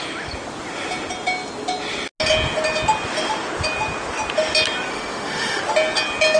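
Metal bells on livestock clinking irregularly in short, clear ringing notes, with a short falling animal call right at the start. The sound breaks off briefly about a third of the way in.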